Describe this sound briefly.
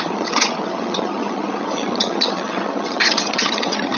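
Hard plastic toy parts clicking and rattling as a transforming Tobot robot's leg pieces are handled and snapped into place.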